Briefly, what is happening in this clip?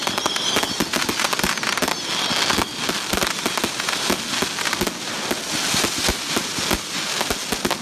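Fireworks display: a rapid, unbroken barrage of launches and bangs from several firework tubes fired from the ground, with crackling bursts overhead.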